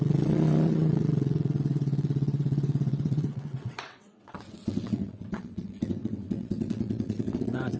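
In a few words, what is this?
scooter engine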